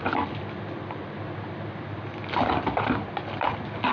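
Clear plastic packaging crinkling and crackling as it is handled, in two spells of short crackles, the second one longer.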